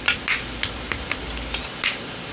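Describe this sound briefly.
Metal cuticle nippers snipping clear plastic nail tips.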